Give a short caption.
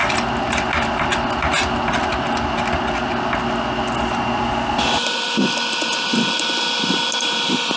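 Small clicks and light rattles of plastic and metal RC truck parts being handled and fitted by hand, over a steady background hum.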